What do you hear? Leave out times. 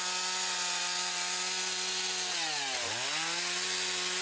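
Two-stroke chainsaw cutting a log into boards at full throttle.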